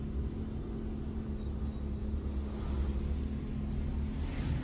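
Inside a moving car: steady engine and road rumble in the cabin, with a brief rise of hiss near the end.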